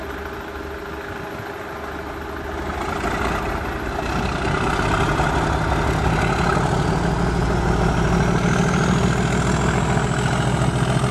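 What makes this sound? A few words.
diesel locomotive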